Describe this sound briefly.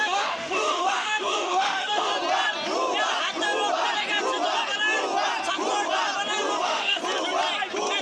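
A large crowd of protesting men shouting together, many raised voices overlapping without a break.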